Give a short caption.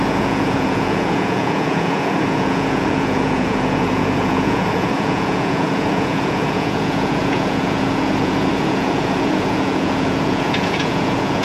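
JCB 3DX backhoe loader's diesel engine running steadily under load as the backhoe arm digs and dumps soil. Its pitch wavers slightly.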